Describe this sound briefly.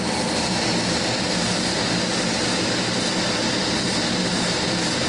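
Steady whir of a hobby spray booth's extractor fan running.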